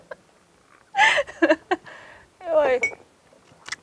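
A woman's breathy gasp, then a vocal groan falling steeply in pitch, as she reacts to the burn of a shot of strong rakija. A short click comes near the end.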